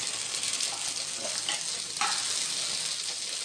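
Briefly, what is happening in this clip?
Sliced onions and other vegetables sizzling in hot oil in a stainless steel pan as aromatics are sautéed, a steady frying hiss.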